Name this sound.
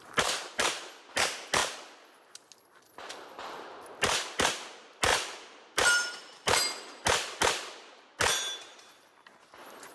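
gunfire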